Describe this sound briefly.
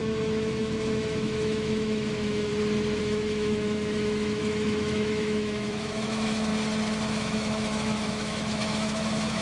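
Diesel engines of a self-propelled forage harvester and a Case tractor working in a maize field: a steady hum that slowly grows louder.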